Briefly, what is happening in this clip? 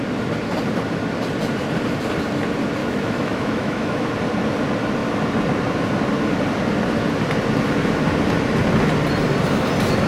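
New York City subway train running on open-cut track, heard from inside the car.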